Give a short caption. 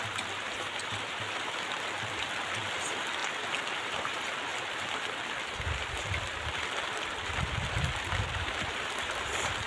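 Steady rushing noise like flowing water.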